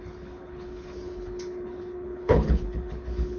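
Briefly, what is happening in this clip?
A steady low hum.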